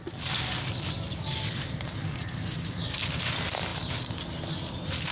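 Dry sand-cement lumps crunching and crumbling in bare hands, with loose grit trickling out onto the dusty pile; a few sharper crackles come in the second half.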